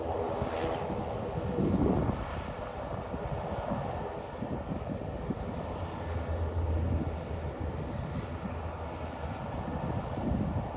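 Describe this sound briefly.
Amakusa Airlines ATR 42 turboprop taxiing, its engines and propellers running with a steady drone.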